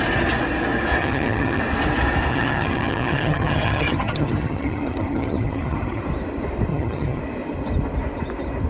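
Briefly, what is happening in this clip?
CSX intermodal freight train rolling away down the track, a steady high-pitched wheel squeal over the rumble of the cars.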